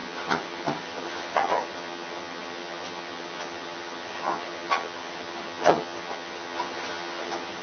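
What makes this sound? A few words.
scissors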